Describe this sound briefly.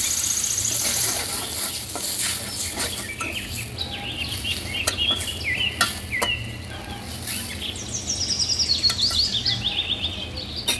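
Fried onion masala sizzling and simmering in a steel karahi after water is poured in, with a metal spatula stirring and now and then clicking against the pan. A bird sings descending trilled phrases several times in the background.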